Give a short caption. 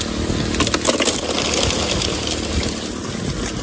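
Small engine of a highbanker's water pump running steadily, with water washing through the sluice box and a few sharp clicks of gravel.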